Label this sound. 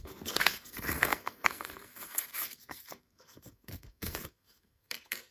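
paper packaging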